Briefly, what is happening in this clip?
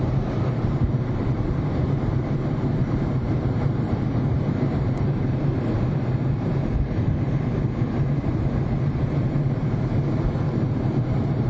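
Cockpit noise of a MiG-29 fighter jet in flight: a steady rush of engine and airflow noise over a constant low hum.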